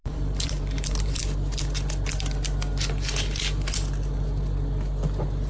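Photocards handled against shrink-wrapped album boxes: a run of small sharp clicks and taps through the first four seconds, the two loudest near the end of the run, over a steady low hum.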